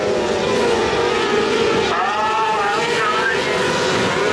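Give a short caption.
Several micro sprint cars running laps on a dirt oval, their high-revving motorcycle engines overlapping and rising and falling in pitch as they go through the turns and down the straights.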